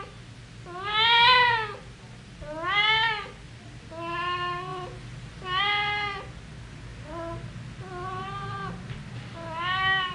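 Domestic cat meowing eight times in a row, each meow short and arching up then down in pitch, spaced about a second and a half apart, over a low steady hum.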